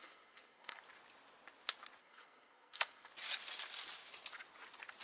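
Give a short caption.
Irregular crunching and crackling: a scattered run of sharp snaps and rustles.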